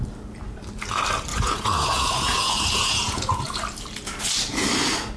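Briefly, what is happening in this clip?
Water being gulped and slurped from plastic bottles close to the mouth, in a long run of irregular wet, noisy bursts with short pauses between them.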